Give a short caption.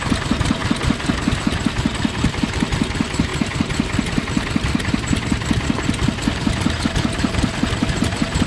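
Kubota Universe KND5 diesel engine of about 1958, mounted on a Kubota KF rotary tiller, running steadily with an even, regular beat of firing strokes.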